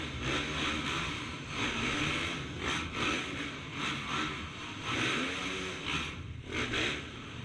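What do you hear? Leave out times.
Dirt bike engines idling.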